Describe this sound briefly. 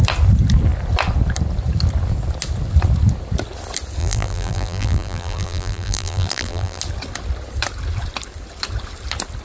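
Kindling being split off a block of wood by hand: irregular sharp taps and cracks of the blade in the wood throughout.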